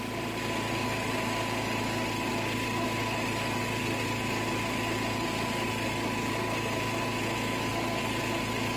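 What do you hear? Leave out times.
Small engine of an old John Deere riding lawn tractor running steadily at a constant pitch while the tractor is driven.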